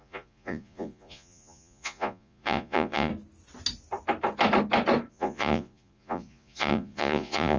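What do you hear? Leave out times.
Metal lathe running steadily with a strong motor hum, its chuck spinning an aluminium collar.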